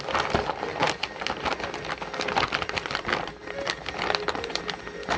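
Plastic FedEx shipping pak crinkling and crackling as it is handled, an irregular run of sharp crackles.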